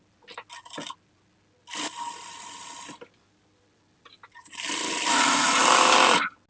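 Sewing machine stitching darts on a blouse's back piece, running in short spurts: a few brief stitches about half a second in, a run of about a second, then a longer, louder run of about two seconds.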